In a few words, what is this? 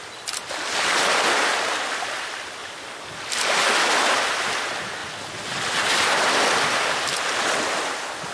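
waves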